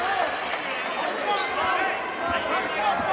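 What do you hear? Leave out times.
A basketball is dribbled on a hardwood court during live play, with short bounces all through. Players' and spectators' voices fill the arena around it.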